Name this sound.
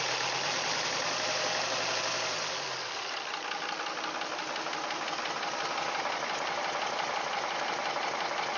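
diesel engine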